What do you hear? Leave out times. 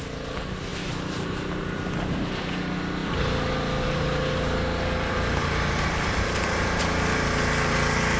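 Street traffic with a motor vehicle's engine running nearby.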